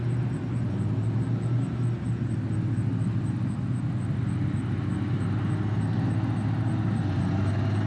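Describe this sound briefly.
Combine harvester and grain-cart tractor engines running steadily while shelling corn, a low drone that grows louder as the machines come closer.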